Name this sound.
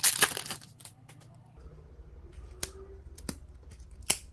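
card pack wrapper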